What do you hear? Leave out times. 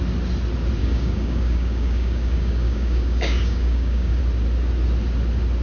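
Commuter train running, a steady low rumble heard from inside the coach.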